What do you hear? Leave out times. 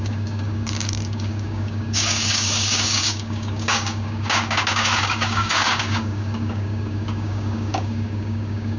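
Metal engine parts and tools clinking and tapping in short scattered strikes as a Yamaha Exciter's opened cylinder head is worked on by hand, over a steady low hum.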